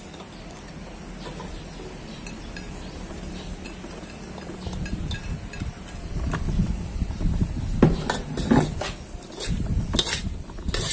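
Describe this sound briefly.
Metal spatula stirring and scraping chili sambal with petai beans in a steel wok over sizzling frying.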